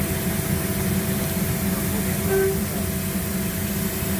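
Steady low machinery rumble with a faint constant hum over it, the running background of shipboard machinery.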